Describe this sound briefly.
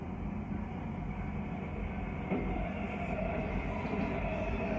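Amtrak Capitol Limited's Superliner passenger train rolling slowly by: a steady low rumble of wheels on the rails.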